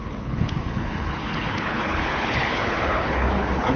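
A vehicle passing on the street: its tyre and engine noise swells through the middle and fades again, over a low wind rumble on the microphone.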